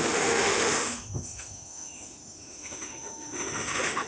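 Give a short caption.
Cabinet door brush sanding machine running with a steady high-pitched whine.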